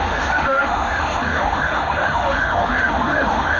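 Emergency vehicle siren sounding in quick rising-and-falling sweeps, about two a second, growing clear about one and a half seconds in, over background voices and street noise.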